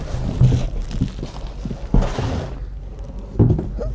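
Protective plastic wrapping on a scooter seat rustling and crinkling as the seat is handled and lifted out of its cardboard box, with a few dull knocks.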